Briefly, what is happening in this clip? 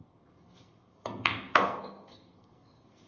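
A pool shot.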